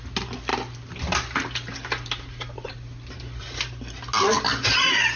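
Scattered light clicks and taps of small hard objects being handled close to the microphone. About four seconds in comes a short loud vocal outburst.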